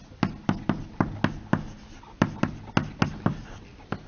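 Chalk writing on a blackboard: about eleven short, sharp taps of the chalk strokes in two quick runs, with a brief pause near the middle.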